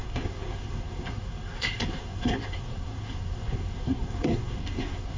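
A handful of short clicks and knocks as the buttons on a GT Sonic ultrasonic cleaner's control panel are pressed, the loudest knock about four and a half seconds in, over a steady low hum.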